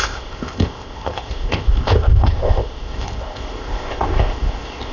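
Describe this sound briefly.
Sparse, irregular sharp clicks and ticks.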